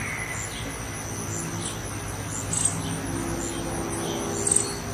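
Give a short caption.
Evening chorus of insects: a steady high-pitched trill with rapid, evenly pulsed chirps above it, and a few short bird chirps scattered through.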